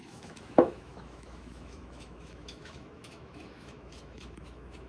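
A single sharp knock about half a second in, a bump from handling the camera or the microphone gear, followed by a few faint small clicks and ticks.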